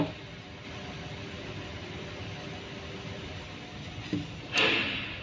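Small plastic fuel pump module parts being handled: a sharp click just after the start, then a small knock and a short scraping rattle near the end, over a steady background hum.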